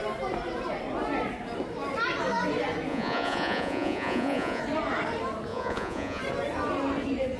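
Chatter of many overlapping voices, children and adults talking at once in a crowded school hallway.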